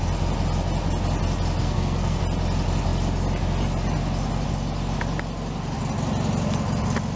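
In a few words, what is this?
car engine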